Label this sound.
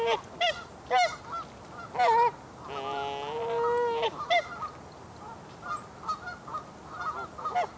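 goose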